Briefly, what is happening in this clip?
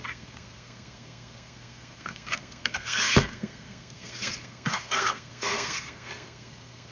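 Cardboard box being handled and opened: scattered scrapes and rustles of card sliding against card, with a few sharp knocks.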